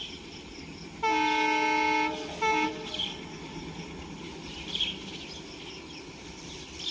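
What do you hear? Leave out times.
Horn of an ALCO WDM-3D diesel locomotive approaching at speed.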